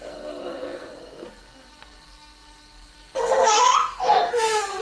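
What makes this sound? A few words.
laughter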